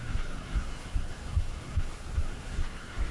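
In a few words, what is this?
microphone thumps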